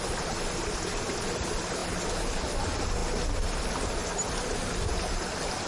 Costa Rica 9 Jungle Stream Insects
ambiance, central-america, costa-rica, field-recording, insects, jungle, nature, stream, summer, waterfall